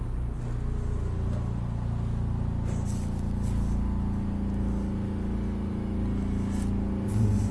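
SEPTA Broad Street Line subway car standing at a station stop, a steady low electric hum from its equipment with a few short hisses.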